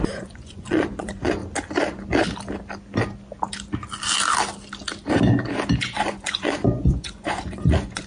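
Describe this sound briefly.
Close-miked chewing and biting on goat ribs, with irregular crunches and clicks all through.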